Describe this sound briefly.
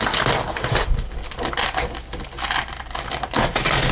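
Styrofoam packing blocks being pulled and shifted out of a cardboard box: irregular scraping and rubbing with scattered sharp knocks.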